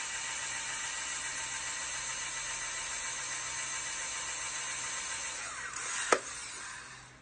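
Cordless drill running steadily under load, drilling out the metal pins of a circuit breaker with a worn bit. A sharp click about five and a half seconds in, after which the drill winds down.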